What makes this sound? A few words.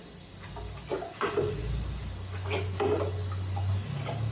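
ladle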